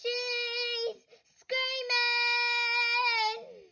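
A young girl singing unaccompanied, holding two long vowel notes on nearly the same pitch. The first is short, and after a quick breath the second is held about two seconds and slides down as it ends.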